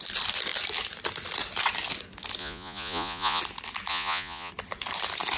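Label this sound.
foil wrapper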